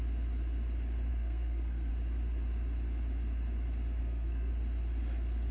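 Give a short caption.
A steady low hum with an even hiss of noise above it, unchanging throughout.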